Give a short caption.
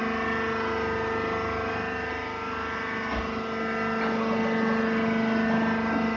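Hydraulic sawdust baler's power unit running: a steady motor and pump drone with a strong even hum. It grows slightly louder.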